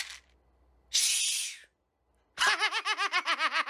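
Two short bursts of scratchy noise, the first near the start and the second about a second in. Then a man's high-pitched, rapid laughter from about two and a half seconds in, pulsing about eight times a second and dropping slightly in pitch.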